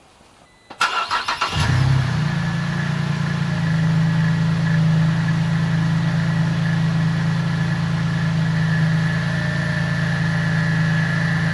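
A 2009 Pontiac G8's V6 is cranked by the starter about a second in, catches within a second and settles into a steady idle, with a steady high whine over it. This is the first start after the upper intake was refitted with its original gaskets to cure a misfire.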